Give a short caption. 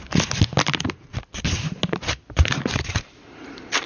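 Close-up mouth sounds of a hard-candy lollipop being bitten and crunched at the microphone, in irregular bursts of sharp crackles.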